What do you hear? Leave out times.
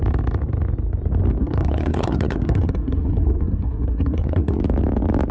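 SpaceX Falcon 9 rocket's first-stage engines, nine Merlins, heard from the ground during ascent: a loud, continuous deep rumble with rapid crackling and popping running through it.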